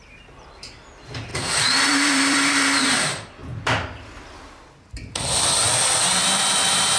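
DeWalt cordless drill run twice at steady speed, about two seconds each time, fastening a metal ceiling channel to a wooden beam overhead. A sharp click comes between the two runs.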